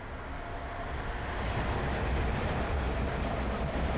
Beermannstr., Alt-Treptow, Berlin - A100 construction site, night ambience
Berlin, Beermannstr., construction site for the A100 Autobahn. The two houses at the edge of the road are still there, but will be demolished soon. In near future, the motorway will go straight through this place.
(Sony PCM D50, Primo EM172)
Berlin, Germany, 2 August 2015, ~00:00